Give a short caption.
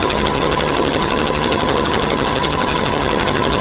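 Electric sewing machine stitching round a coil of fabric-covered rope, running in long stretches.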